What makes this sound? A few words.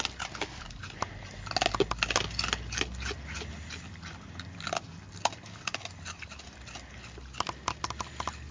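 raccoon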